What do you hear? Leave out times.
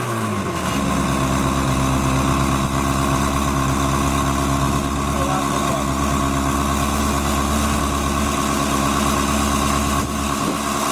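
Ferrari 360 Challenge Stradale's 3.6-litre V8 idling through its exhaust.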